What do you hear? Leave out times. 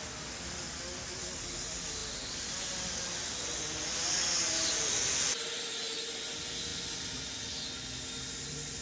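Holy Stone HS100 quadcopter flying high overhead: a faint propeller hum wavering in pitch under a steady hiss.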